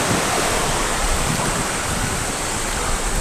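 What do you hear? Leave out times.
Small ocean waves breaking in the shallows and washing up a sandy beach, splashing against a boulder.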